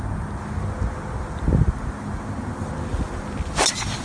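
A driver striking a golf ball off the tee: one sharp, short crack near the end, over steady low background noise.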